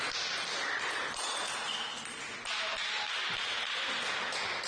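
Celluloid-style table tennis ball ticking about five times at irregular intervals over a steady hiss of hall noise.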